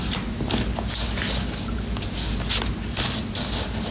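A deck of metaphorical associative (MAC) cards being shuffled by hand: faint, irregular flicks and slides of cards against each other.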